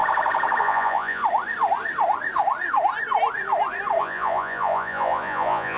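Ambulance siren sounding. It starts with a fast warble, then about a second in switches to a wail sweeping up and down about twice a second.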